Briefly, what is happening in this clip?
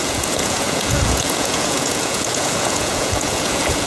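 Small fire of coconut shells crackling under whole fish roasting on it: a steady hiss with scattered sharp crackles.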